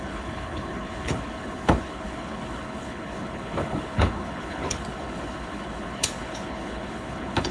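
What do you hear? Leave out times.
Arc welding a steel bolt onto a broken tensioner rod: two brief arc strikes.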